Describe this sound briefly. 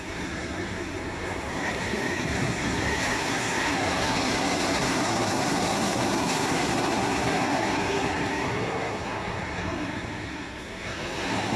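Sea waves breaking and washing up a pebble beach, rising and falling in three long surges.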